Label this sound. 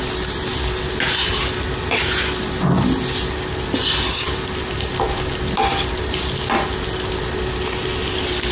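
stir-frying vegetables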